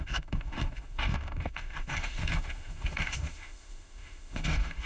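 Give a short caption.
Knocking and scraping handling noise as an action camera on a kayak is swung about and plunged into the sea, over wind and water noise.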